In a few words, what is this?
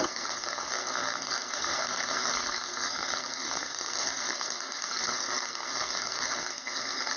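welding arc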